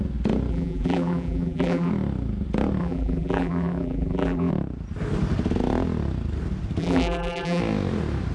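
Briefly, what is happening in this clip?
Bajaj Rouser NS200's single-cylinder engine revved through an aftermarket Villain slip-on muffler in quick repeated throttle blips, each with a sharp crack.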